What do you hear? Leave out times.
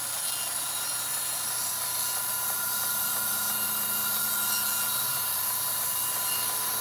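Band sawmill running and sawing a mahogany log lengthwise, a loud, steady mechanical noise with constant high-pitched whining tones.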